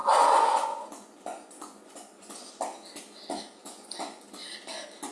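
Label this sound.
footsteps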